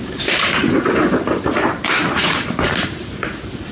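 Pages of a picture book being handled and turned: soft paper rustling with a few light flaps and clicks, the sharpest about two seconds in.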